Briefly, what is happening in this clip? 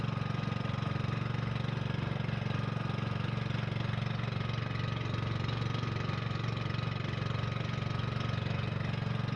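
Engine of a motorized outrigger fishing boat running steadily at cruising speed, a constant loud low drone with no change in pace.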